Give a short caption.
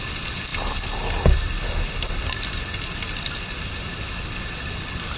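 Rainstick's filling trickling down through the upright tube: a faint, steady hiss of tiny pattering ticks.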